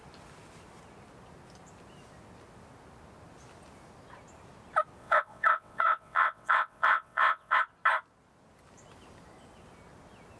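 A hunter's mouth-blown turkey call giving a run of about ten loud, evenly spaced yelps, roughly three a second, starting about four and a half seconds in. These imitate turkey calls to draw birds toward the blind.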